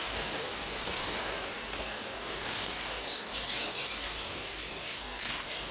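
Forest ambience: a steady high insect hum with a few short bird chirps, and about halfway through a quick run of rapid chirps. A sharp click comes near the end.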